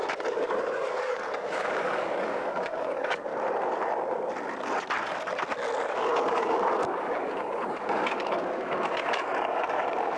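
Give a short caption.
Skateboard sounds.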